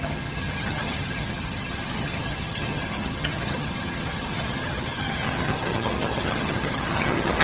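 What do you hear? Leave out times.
Freight train of open gondola wagons rolling past, its steel wheels running over the rails with a steady rumble and clatter.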